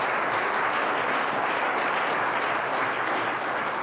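Congregation applauding: a steady round of clapping that eases off a little near the end.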